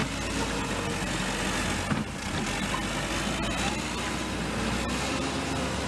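Backhoe loader's diesel engine running steadily, with a brief knock about one and a half seconds in.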